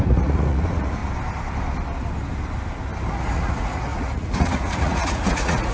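Heavy dump truck running close by, a loud engine rumble with a noisy haze that grows louder about four and a half seconds in as the truck moves past, then cuts off suddenly near the end.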